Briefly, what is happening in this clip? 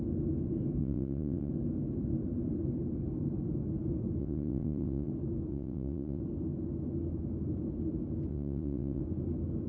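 Steady low drone of a Boeing 737 in flight, engine and airflow noise heard inside the passenger cabin.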